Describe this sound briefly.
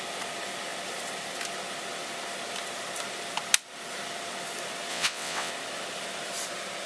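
Plastic rear housing of an Amazon Kindle Fire HD 10 snapping onto the tablet's frame as it is pressed on around the edges: about a dozen sharp clicks at irregular intervals, heard over a steady background hum.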